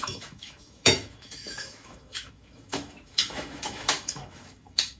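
Eating at a table: a scattered series of sharp clicks and taps of a metal fork on a plate, with faint chewing between them.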